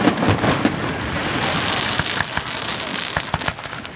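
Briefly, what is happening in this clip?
Fireworks finale: aerial shells launching and bursting in rapid, overlapping succession, many sharp bangs with crackle and hiss between them.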